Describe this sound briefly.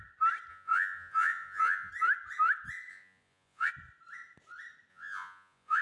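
Indian ringneck parakeet whistling.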